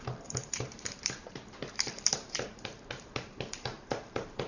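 Shells of cooked red shrimp crackling and snapping as they are peeled apart by hand, in an irregular run of small sharp clicks.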